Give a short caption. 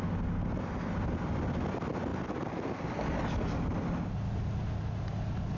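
Steady engine hum and road noise of a moving car, heard from inside the cabin.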